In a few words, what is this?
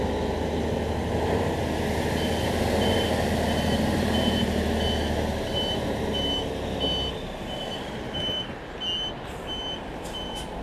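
reversing alarm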